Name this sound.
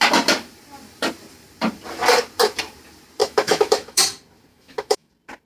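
hair clips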